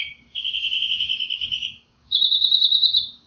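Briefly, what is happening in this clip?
High animal chirping.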